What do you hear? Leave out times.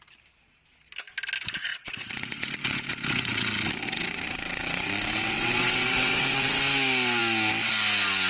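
Small 55cc engine of a Robin EC05 portable water pump running and being revved, its pitch rising and falling back several times.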